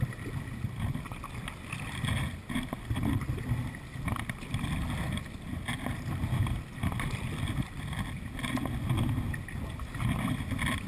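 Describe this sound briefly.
Tandem kayak paddling.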